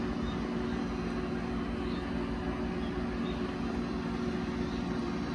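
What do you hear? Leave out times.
A steady machine hum with an even hiss, unchanging throughout.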